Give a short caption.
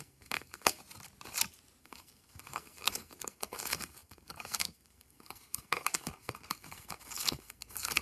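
Clear plastic mould tray crinkling and clicking as soft clay cubes are pushed out of it. Later, glossy slime is squeezed and stretched by hand, with small sticky pops and crackles.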